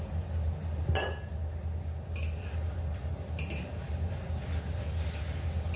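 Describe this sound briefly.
Metal spatula clinking and scraping against a wok while pieces of tofu are turned in hot oil, in scattered sharp strikes, over a steady low hum.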